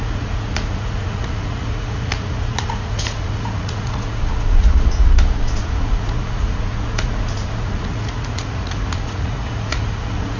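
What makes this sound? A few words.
computer mouse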